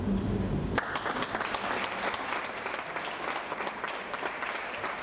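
Applause from a group of people, many hands clapping, breaking out about half a second in and carrying on steadily.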